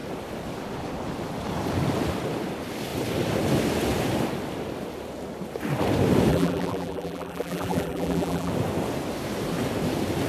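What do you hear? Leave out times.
Surf breaking and washing up on the shore in a steady rushing wash that swells and ebbs.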